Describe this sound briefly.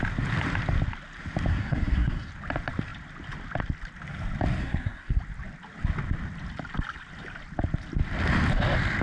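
Kayak paddle strokes and river water splashing and gurgling around the hull as the kayak moves through rippled current, with gusty wind rumbling on the microphone and occasional short knocks.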